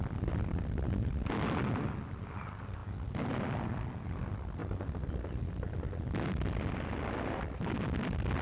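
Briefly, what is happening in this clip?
Explosions of an artillery bombardment on an old film soundtrack.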